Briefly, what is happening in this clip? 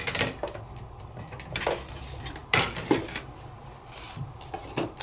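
Scattered light clicks and taps of die-cutting plates and a thin metal die being handled and pulled apart on a table to free the cut paper.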